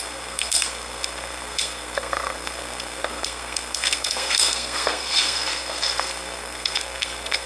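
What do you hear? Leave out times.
Small metal nuts and screws clicking and tapping against clear acrylic parts while nuts are started by hand on the screw shafts.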